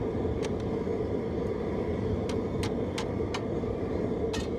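Steady rushing roar of the seafood boiler's propane burner under the boil, with about six sharp clicks as the metal stirring paddle knocks against the boiler's basket and rim.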